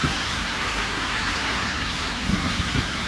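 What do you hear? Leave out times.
Heavy rain pouring steadily onto a flooded street, with cars driving through the standing water. Wind rumbles on the microphone underneath.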